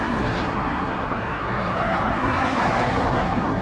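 Motorcycle engine running steadily at low speed, under an even rush of noise.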